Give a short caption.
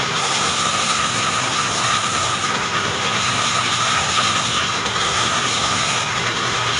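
Large band saw running steadily, its blade cutting lengthwise through a short hardwood log as it is pushed along the table. A constant high whine over an even hiss, with no pauses.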